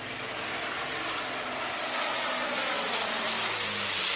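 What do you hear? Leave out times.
Avro Lancaster bomber's four Rolls-Royce Merlin V12 engines and propellers droning on a low flypast.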